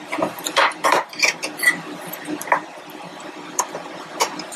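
Irregular sharp clicks and light knocks, about eight of them, from the metal and plastic X-axis carriage assembly of an Epilog Fusion M2 laser engraver as it is gripped and tilted by hand.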